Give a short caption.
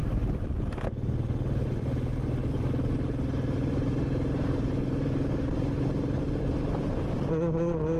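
Royal Enfield Meteor 350's single-cylinder engine running steadily at cruising speed, heard from the rider's seat under a steady rush of wind and road noise.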